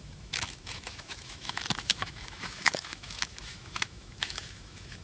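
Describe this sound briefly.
Thin plastic film wrapper of a convenience-store rice ball being torn and peeled off, crinkling in several bursts with sharp little snaps of the film between them.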